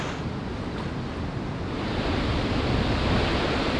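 Rushing river water with wind on the microphone. About two seconds in, it changes to the louder, steady rush of a whitewater rapid.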